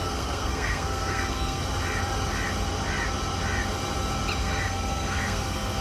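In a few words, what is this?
cockatiel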